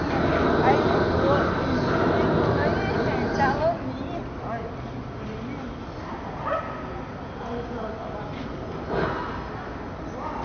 Calçadão de Londrina: Obras no feriado - Obras no feriado / Works on Holiday
Panorama sonoro: trabalhadores reformavam a calçada de uma agência bancária no feriado do Dia do Trabalho. Dentre as ferramentas utilizadas, destacava-se um maçarico. Todas as lojas estavam fechadas e algumas pessoas passavam próximas ao local, passeavam com cachorros ou conversavam em frente às portarias de edifícios vizinhos.
Sound panorama:
Workers rested the sidewalk of a bank branch on the Labor Day holiday. Among the tools used, it was highlighted a torch. All the stores were closed and some people passed by, walked dogs, or chatted in front of the offices of neighboring buildings.